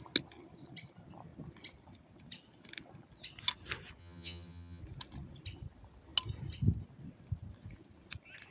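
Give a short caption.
Light clinks and clicks of a metal ladle against a pot of plum soup and a plate as it is stirred and served.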